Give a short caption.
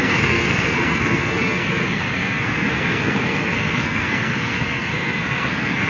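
Passenger coaches of a departing express train rolling past close by.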